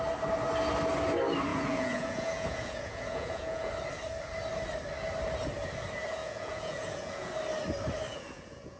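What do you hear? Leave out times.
Amtrak passenger train passing close at speed.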